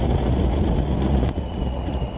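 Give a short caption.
Supercharged Ford Mustang GT's V8 engine and exhaust under way, mixed with heavy wind rush over an outside-mounted camera.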